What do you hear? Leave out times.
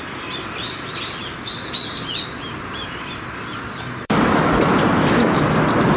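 Small birds chirping and twittering in quick short calls over a low steady rumble.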